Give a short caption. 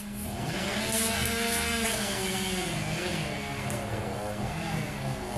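Pole chainsaw running.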